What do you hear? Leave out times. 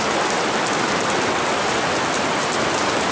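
Steady rain striking window glass: an even wash of rainfall with many small, sharp clicks of single drops hitting the pane.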